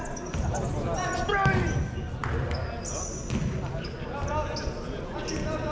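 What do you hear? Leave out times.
Futsal match in a sports hall: the ball thudding on the court and off players' feet.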